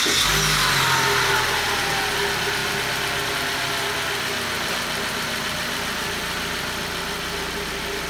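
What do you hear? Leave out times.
An engine starting.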